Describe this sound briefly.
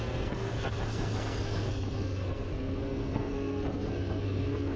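Triumph Street Triple 765 RS's inline three-cylinder engine under way, rising in pitch several times as it accelerates through the revs, with steadier cruising stretches between. Wind rush runs underneath.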